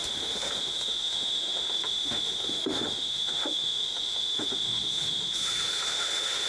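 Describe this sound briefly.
Insects droning steadily on one high note, with occasional knocks and rustles as containers are handled in a pigeon pen.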